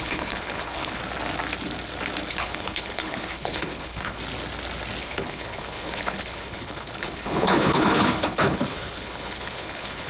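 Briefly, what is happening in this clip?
Clam spaghetti in broth simmering with a faint sizzle in a frying pan.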